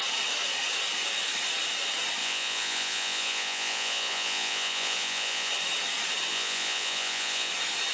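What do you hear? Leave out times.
Handheld hairdryer running steadily on a wet watercolour wash to dry it: a loud, even rush of air with a faint high whine.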